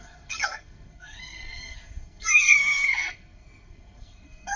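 A bird calling four times: a short falling call, a longer drawn-out call, a loud harsh call that falls at its end, and another short call near the end.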